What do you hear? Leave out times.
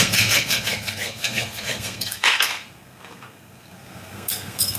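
Hacksaw cutting thin steel trunking lid clamped in a bench vise.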